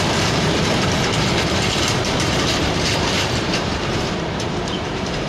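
Rear wagons of a freight train rolling away on the rails, wheels rumbling with scattered clicks and rattles, fading steadily as the train recedes.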